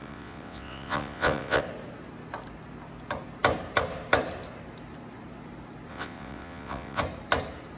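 A dozen or so sharp metal-on-metal taps with a short ring, in quick clusters of two or three: the lock-tab ears on the distributor breaker plate's nuts being knocked back up to lock the nuts.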